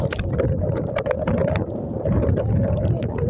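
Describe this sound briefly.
Motorcycle engine running steadily while its tyres plough through standing floodwater, with water splashing and spraying in rapid irregular slaps.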